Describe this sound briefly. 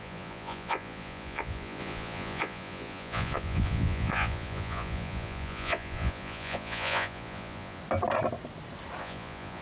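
Large kitchen knife chopping onion on a wooden cutting board.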